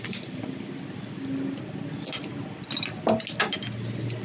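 A few light clinks and taps of crisp fried papdi being picked off a ceramic plate and set onto a bowl of chaat, spread out with a small cluster near the end.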